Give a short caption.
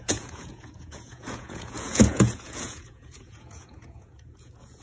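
Tissue paper rustling and crinkling as it is handled and pulled back from a shoe box, in irregular bursts with a few sharper, louder crackles.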